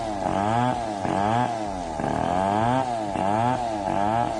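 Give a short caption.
Two-stroke chainsaw cutting lengthwise along a squared wooden beam.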